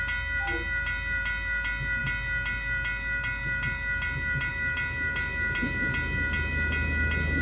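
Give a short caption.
Diesel-hauled push-pull commuter train approaching on the track.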